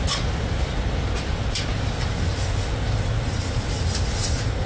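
Steady low background rumble, with a few faint light clicks and the rustle of disposable plastic gloves being pulled on near the end.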